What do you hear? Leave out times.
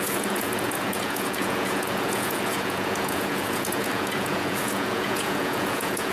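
Wood fire burning in a tin-can rocket stove fed with juniper sticks: a steady hiss with scattered faint crackles and ticks.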